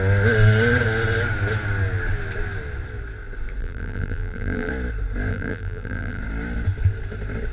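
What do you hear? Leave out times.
Dirt bike engine under way, its pitch rising and falling over and over with the throttle, over a low rumble, with scattered knocks of the bike over rough ground.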